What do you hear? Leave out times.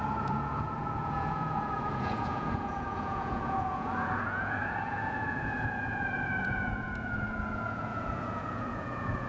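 Fire apparatus sirens sounding as the rigs respond.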